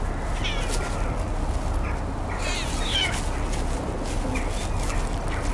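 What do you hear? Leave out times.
Day-old kittens mewing: several short, high, squeaky cries that rise and fall in pitch, scattered through, over a faint steady low hum.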